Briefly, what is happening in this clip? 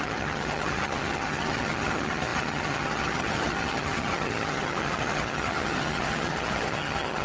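Steady, even background noise of road and rail traffic with no single event standing out.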